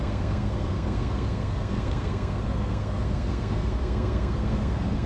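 The 100-hp Rotax 912ULS engine and propeller of a Zenith STOL CH 701 light aircraft in flight, a steady drone with no change in pitch, at low power on final approach.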